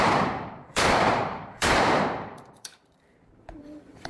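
A handgun fired straight up into the air: three shots roughly a second apart, each with a long echoing tail that dies away before the next.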